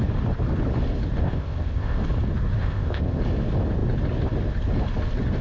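Wind rushing over the microphone of a camera on a moving bicycle, a steady low rumble mixed with the hum of the tyres on the road.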